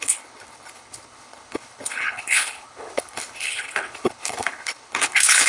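Hands working the wires of a washing machine's wiring harness: wires rustling and plastic connectors clicking as the wires are pulled apart. A few short scrapes, the loudest a brief rasp near the end.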